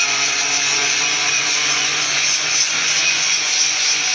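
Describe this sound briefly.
Electric angle grinder grinding a weld bead down on a steel tube: a steady high whine over a grinding hiss, its pitch wavering as the disc is pressed into the metal.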